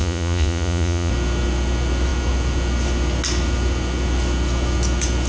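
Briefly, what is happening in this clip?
Steady low electrical hum, with a few faint clicks and taps as an aluminium hanging clip and a thin wood shim are handled.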